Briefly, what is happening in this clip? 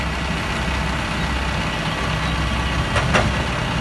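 Diesel engines of a farm tractor and a backhoe loader running steadily at idle, with a low pulsing rumble. Several short, sharp clicks sound over it, about seven in all.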